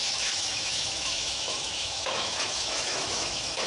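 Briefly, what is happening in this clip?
Noodles frying in a wok over a fierce gas flame: a steady sizzle and hiss, with the metal spatula scraping and clanking in the wok and dishes clinking at irregular moments.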